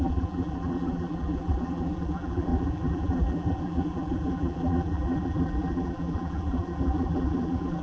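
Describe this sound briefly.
Boeing 737-700 cabin noise: its CFM56-7B jet engines and airflow give a loud, steady drone with a low rumble and several held whining tones, unchanging throughout.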